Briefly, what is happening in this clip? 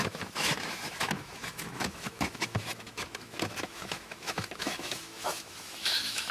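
A felt-lined plastic under-dash trim panel being worked back into place by hand: irregular scraping, rustling and clicks of plastic against plastic and carpet.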